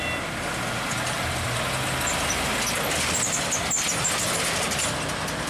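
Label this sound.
truck engine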